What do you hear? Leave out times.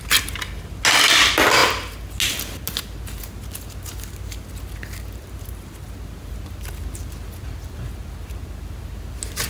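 A plastic slime container being opened and clear blue glitter slime being pulled out of it: sharp clicks and sticky crackling.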